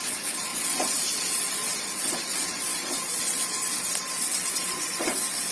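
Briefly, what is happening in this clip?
Masala-stuffed brinjals frying in oil in a nonstick kadai, a steady sizzle.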